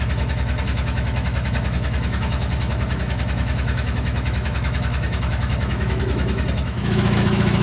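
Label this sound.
engine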